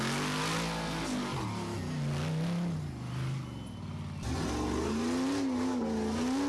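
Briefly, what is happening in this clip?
Ultra4 off-road race buggy engines revving up and falling back again and again while the buggies work through deep mud and ruts.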